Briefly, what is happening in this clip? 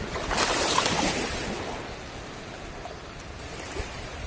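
Shallow seawater splashing and sloshing as hands wash and gut a fish in it.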